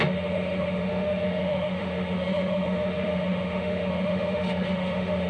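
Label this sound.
machine hum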